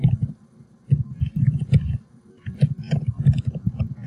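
Typing on a computer keyboard: quick, irregular key clicks in short runs with brief pauses.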